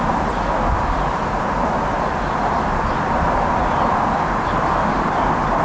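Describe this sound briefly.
Strong, steady wind rushing, with faint bird chirps here and there.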